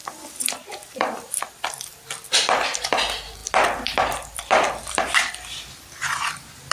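Thick tofu-meatball dough being stirred and beaten in a plastic bowl: a utensil scraping and tapping against the bowl in irregular strokes, a few a second.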